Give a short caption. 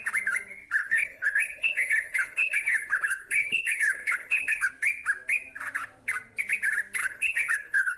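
Young yellow-vented bulbul singing nonstop.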